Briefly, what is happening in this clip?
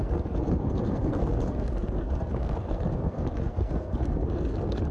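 LEGO train running along plastic LEGO track, heard from a camera riding on the train: a steady loud rumble and rattle of its wheels rolling over the rails.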